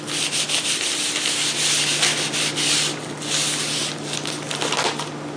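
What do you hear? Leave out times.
Resolene finish being wiped onto dyed leather pieces by hand: an applicator rubbing on leather in spells of scrubbing, with a few light knocks.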